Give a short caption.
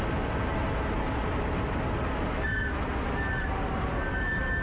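Onboard sound of a Tesla-powered electric race car at speed.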